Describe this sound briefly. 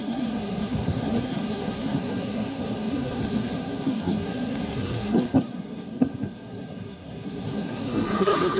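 Narrow-gauge steam train running in heavy rain, heard from an open carriage: a steady low rumble of the wheels on the rails under a hiss of rain, with scattered knocks.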